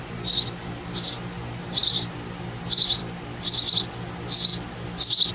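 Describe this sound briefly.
Nestlings in a birdhouse giving begging calls while being fed.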